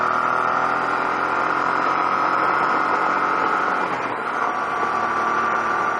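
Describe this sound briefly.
Honda NT700V's V-twin engine running under way.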